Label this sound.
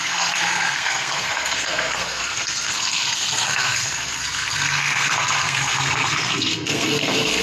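water tap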